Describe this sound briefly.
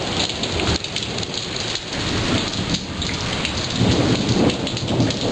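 Thunderstorm.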